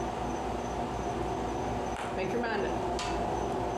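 Two sharp clicks, about two and three seconds in, with a short voiced sound between them, over a steady low hum and a repeating high chirp.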